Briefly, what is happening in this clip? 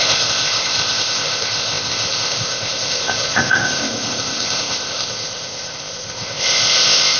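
Ground spice paste of onion, garlic, ginger and habanero chilli hitting hot cooking oil in a stainless steel saucepan.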